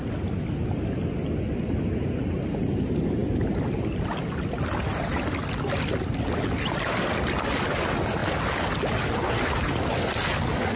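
River current rushing, with wind buffeting the microphone. From about six and a half seconds in, irregular splashes and scrapes join it as someone wades through rocky shallows.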